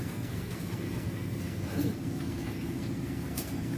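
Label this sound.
mechanical hum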